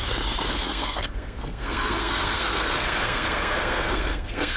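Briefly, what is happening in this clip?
Repeated slow breaths in and out of a latex balloon of nitrous oxide (laughing gas).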